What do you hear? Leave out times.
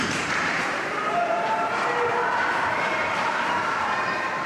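Ice hockey rink during play: spectators' voices and calls overlapping, with sharp knocks from the play.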